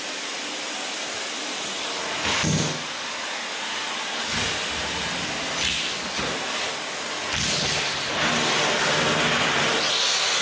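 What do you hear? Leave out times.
Electrolux vacuum cleaner running steadily.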